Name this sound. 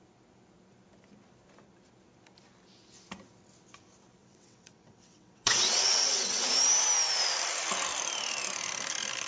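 biscuit joiner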